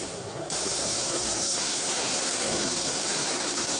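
Steady, loud machinery noise of a grain-bagging line, with the conveyor belt and bagging machines running; the noise changes abruptly under a second in.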